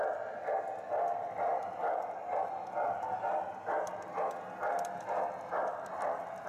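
O-gauge model freight train running, with an even pulsing about twice a second and faint light clicks.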